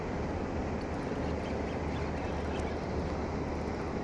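Small boat's outboard motor running steadily: a low hum under a constant rushing noise.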